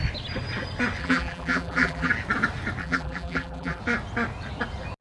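Ducks quacking over and over, about three short calls a second, breaking off abruptly near the end.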